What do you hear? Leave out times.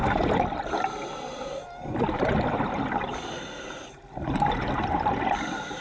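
A diver's breathing heard underwater.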